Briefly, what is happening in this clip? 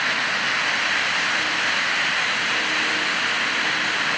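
Ocean surf breaking and washing up the beach: a steady, even hiss of moving water.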